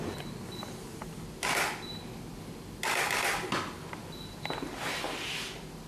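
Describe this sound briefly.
DSLR camera shutter firing.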